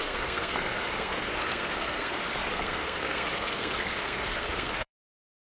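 Shallow rocky stream running over stones in a steady, even rush of water. It starts abruptly just after the beginning and cuts off suddenly about five seconds in.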